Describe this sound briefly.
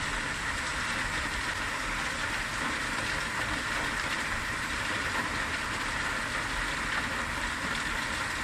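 Bucket-wheel sand washing machine and its belt conveyors running, a steady mechanical noise that does not change.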